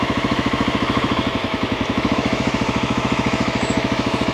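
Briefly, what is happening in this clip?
2021 Husqvarna 701 Supermoto's single-cylinder engine, through a Wings aftermarket exhaust, running steadily at low revs with evenly spaced firing pulses while the bike is ridden slowly over a dirt trail.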